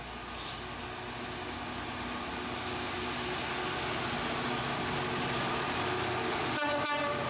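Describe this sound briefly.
Two Class 66 diesel locomotives hauling a freight train approach and pass close by. Their EMD two-stroke V12 engines run with a steady drone that grows louder as they near.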